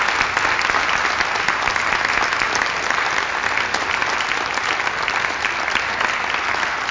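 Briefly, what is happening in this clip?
Audience applauding steadily in a large auditorium.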